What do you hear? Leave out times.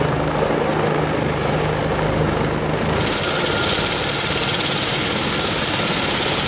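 Bell 429 twin-turbine helicopter running, its turbines and main rotor making a steady loud noise.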